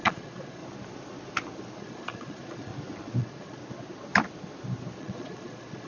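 A few separate, faint clicks of computer keyboard keys and a mouse, the loudest about four and a half seconds in, over a low steady background noise.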